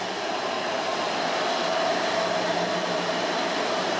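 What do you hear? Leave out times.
A British Rail Class 60 diesel-electric freight locomotive approaching at low speed: the steady drone of its Mirrlees eight-cylinder diesel engine grows steadily louder as it draws near.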